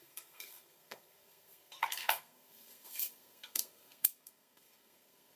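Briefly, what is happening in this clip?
Light clicks and clinks of kitchen handling on a wooden counter.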